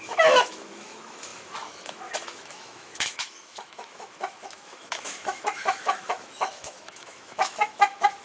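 Chickens clucking in a run of short, separate clucks, thickest in the second half, after one short loud call about half a second in.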